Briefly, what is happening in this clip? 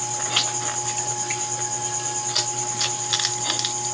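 Close mouth sounds of a person eating noodles and fried dried fish by hand: scattered small wet clicks and smacks of chewing, a few sharper ones, over a steady low hum.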